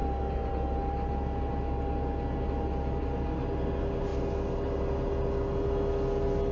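Cabin ride sound of a 2005 New Flyer C40LF CNG transit bus under way: a steady low engine and road rumble with a drivetrain whine that drifts slowly lower, and a second, lower whine that comes in about halfway through.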